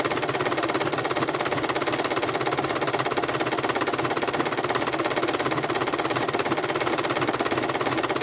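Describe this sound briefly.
Electric sewing machine running steadily at speed, stitching through a coil of fabric-wrapped rope; it starts a moment in and keeps going without a pause.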